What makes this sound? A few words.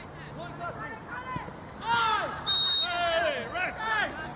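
crowd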